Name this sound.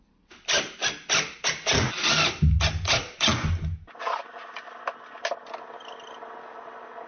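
impact driver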